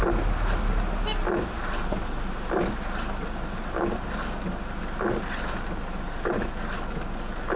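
Windshield wipers sweeping across a wet windshield, heard from inside the car: a short thump at each stroke, about one every second and a quarter. The low road rumble drops away about a second in as the car comes to a stop.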